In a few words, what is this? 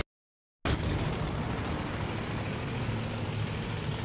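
vehicle engine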